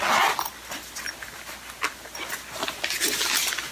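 A soft gig bag being unzipped and handled: a short rasp of noise at the start, then faint rustling of the fabric case with a few light clicks, one sharper about halfway.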